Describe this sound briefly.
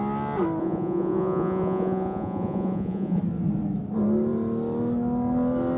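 Porsche 718 Cayman GT4 RS's naturally aspirated flat-six at high revs, heard from inside the cabin on track: the note climbs in pitch under full throttle, broken by quick gear changes.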